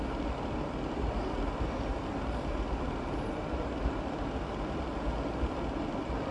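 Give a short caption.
Steady low mechanical rumble, like a running motor or ventilation.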